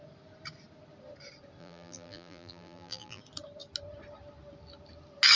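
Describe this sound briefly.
A metal spoon clinking and scraping against a stainless-steel plate while scooping rice: scattered short clicks.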